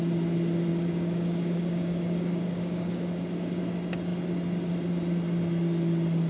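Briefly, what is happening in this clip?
Steady cabin drone of a Boeing 737-900ER taxiing, its CFM56-7B engines at idle, heard from a window seat.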